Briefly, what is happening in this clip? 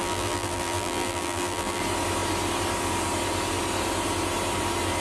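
Vapor blasting gun with a 3D-printed nozzle spraying a water and glass-bead slurry jet onto a metal part inside a blast cabinet, making a steady hiss over a steady machine hum.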